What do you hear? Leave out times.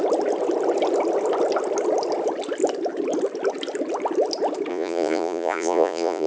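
Fish tank bubbling steadily: a continuous, dense stream of small bubbles in the water.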